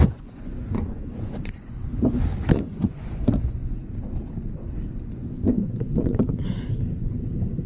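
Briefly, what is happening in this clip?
Alpine coaster sled running down its steel rail track: a steady rumble from the wheels with frequent clicks and knocks, and wind on the microphone.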